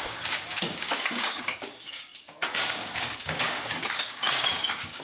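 Objects on a cluttered desk being smashed and knocked about: repeated crashes and clattering with glassy clinks of bottles and cups.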